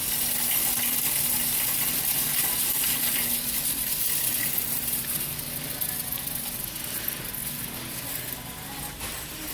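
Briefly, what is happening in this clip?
Indoor ambience of a large retail store: a steady hum under a constant wash of noise, with distant, indistinct shopper voices.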